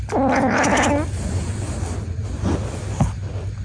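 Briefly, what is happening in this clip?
A sleeping ginger cat making buzzy vocal sounds with its mouth half open.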